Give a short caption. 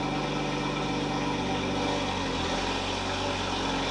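2020 Toyota Supra's turbocharged 3.0-litre inline-six, fitted with an aftermarket downpipe and tune, cold-starting.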